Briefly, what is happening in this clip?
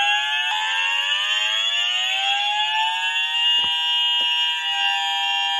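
Apollo Discovery fire alarm sounders set to tone 13, the emergency warning siren: a loud wailing tone that slowly dips and rises in pitch.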